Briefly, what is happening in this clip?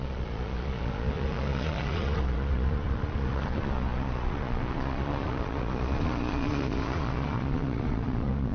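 Steady road traffic rumbling past.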